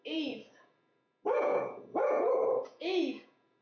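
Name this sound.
dog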